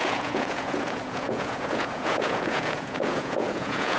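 Marker writing a word on a whiteboard: a run of short scratchy strokes with a few brief squeaks.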